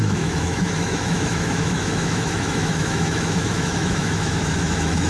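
Pickup truck engine running steadily with a low drone, as a truck stuck in deep mud is pulled out on a tow strap.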